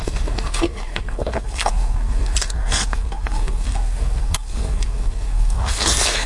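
Close-miked eating of a soft cream-filled crepe roll with tapioca pearls: wet chewing and mouth sounds, with sharp clicks of a metal fork on a ceramic plate, a louder bite about six seconds in, and a steady low rumble underneath.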